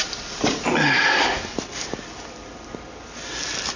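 A short sniff of breath about a second in, followed by a couple of faint clicks.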